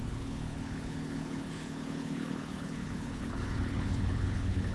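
Low, steady hum of a motor vehicle engine. It eases slightly about two seconds in and builds again toward the end.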